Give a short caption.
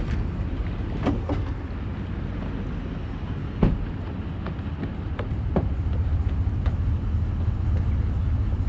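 Engine running at a steady low idle.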